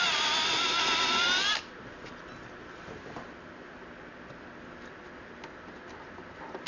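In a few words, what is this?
drill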